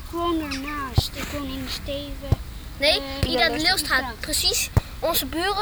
geprek met kinderen over geluiden van de molen en in de Stevenshof en muziek....
talking with children on the soccerfield about sounds of the Stevenshof